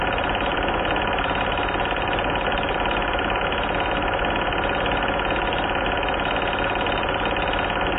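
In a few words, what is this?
motor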